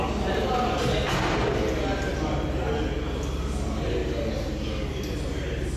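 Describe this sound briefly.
People talking.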